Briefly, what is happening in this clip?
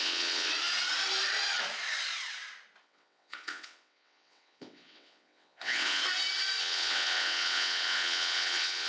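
Handheld power tool trimming the edge of a cured fibreglass-and-resin layup: a high whine whose pitch sags and wavers as it cuts.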